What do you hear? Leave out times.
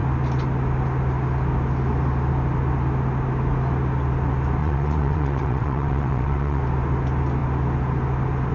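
Jet airliner cabin noise in cruise flight, heard inside the cabin: a constant deep hum from the turbofan engines with a steady rush of airflow over it.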